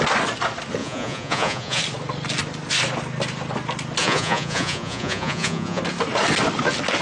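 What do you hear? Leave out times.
Fired clay bricks clacking and knocking together as they are handled, tossed and stacked, in irregular sharp knocks.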